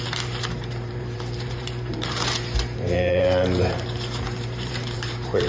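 Paper rustling with a few light clicks over a steady low hum, and a man's voice sounding briefly about two and a half seconds in.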